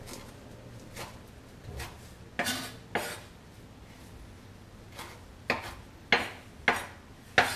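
Knife chopping parsley on a wooden cutting board: sharp knocks of the blade striking the board, spaced unevenly, with several louder ones close together in the second half.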